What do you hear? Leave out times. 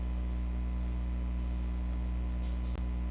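Steady electrical hum with a stack of overtones, with a few faint ticks scattered through it as a stylus writes on a touchscreen.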